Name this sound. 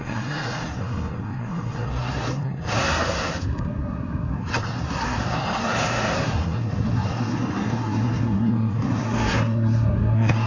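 RC car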